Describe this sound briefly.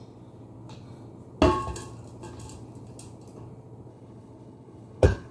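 Metal inner pot clattering against a stainless-steel bowl and its appliance.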